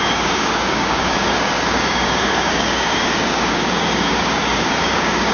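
Steady outdoor background hiss with no distinct events, a faint high whine in it fading about half a second in and returning near the end.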